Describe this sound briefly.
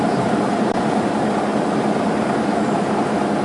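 Garbage truck's engine idling with a steady hum, starting after a brief gap at the edit.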